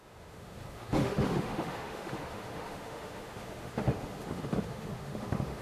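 Heavy rain fading in, with a loud clap of thunder about a second in and smaller rumbles near four and five seconds.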